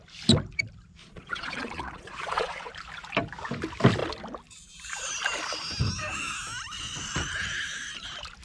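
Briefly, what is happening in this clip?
Irregular knocks and handling thumps on the planks and gunwale of a small wooden fishing boat while a hand line is worked over the side.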